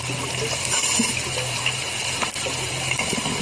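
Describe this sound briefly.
Scuba breathing underwater through a regulator.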